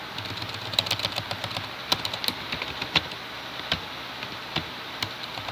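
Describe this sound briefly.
Typing on a computer keyboard: quick bursts of keystrokes broken by short pauses, with some keys struck harder than others.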